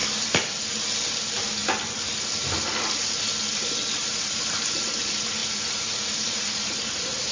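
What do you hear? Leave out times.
Chicken-skin satay sizzling in oil on a grill pan, a steady hiss.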